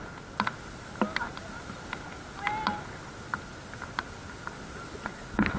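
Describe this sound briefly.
A few faint high-pitched vocal calls among scattered small clicks and knocks, over a steady faint high whine.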